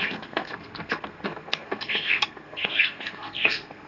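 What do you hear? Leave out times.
Budgerigar chattering in many quick, short chirps, with sharp clicks as its beak pecks at a metal claw hair clip.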